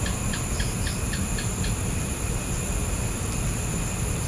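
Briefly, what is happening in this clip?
Evening insect chorus: crickets trilling steadily in several high, even tones over a low rumble.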